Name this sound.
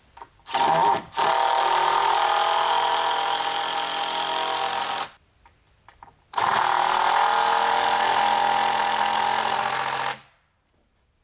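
power driver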